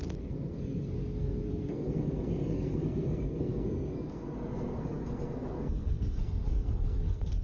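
Jet airliner cabin noise heard from a window seat: a loud, steady low rumble of engines and rushing air that grows louder and deeper about six seconds in.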